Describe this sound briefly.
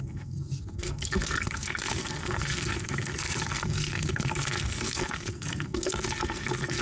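Dry dirt crumbled and broken by hand, chunks snapped off a slab and crushed, with crumbs and powder falling into a bucket: a dense, continuous crackle with many small snaps.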